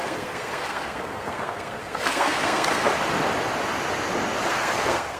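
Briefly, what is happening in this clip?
Small waves breaking and washing up a sandy beach.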